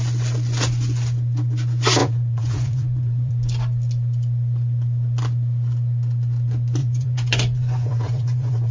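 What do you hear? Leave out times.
Plastic shrink wrap being torn and crinkled off a cardboard trading-card box.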